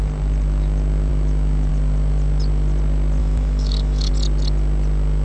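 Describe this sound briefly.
Blue tit chicks begging in the nest with short, high-pitched squeaks.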